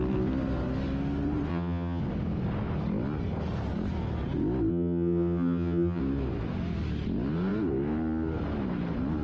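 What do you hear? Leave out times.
Dirt bike engine heard from on board the bike during a motocross practice lap, revving up and down again and again as the throttle is opened and shut through ruts, jumps and corners.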